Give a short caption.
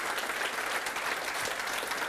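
Audience applauding: a hall full of people clapping steadily.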